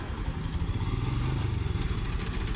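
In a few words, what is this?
motorcycle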